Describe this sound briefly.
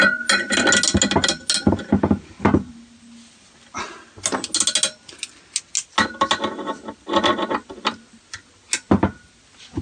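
Socket ratchet clicking in irregular runs of strokes, with metal clinks between them, as the nut on a homemade bolt-and-socket puller is wound down to draw a silent block engine-mount bush out of its casing.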